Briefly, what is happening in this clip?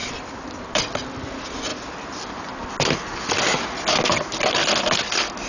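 Irregular knocks, clicks and clatter of an old wooden mantle clock case and its loose parts being handled and moved about on a table, some knocks sharp and loud.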